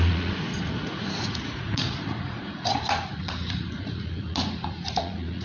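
Scattered sharp plastic clicks and taps: a metal spoon knocking about inside a plastic ice-cream tub and the tub's plastic lid being handled and pressed back on.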